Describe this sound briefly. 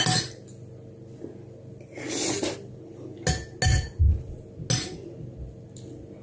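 Metal spoon and fork clinking and scraping against a ceramic bowl of noodles in irregular taps.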